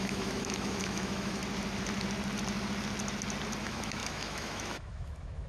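Rain falling with scattered sharp drop ticks over a steady low motor hum. About four and a half seconds in it cuts abruptly to a quieter low rumble.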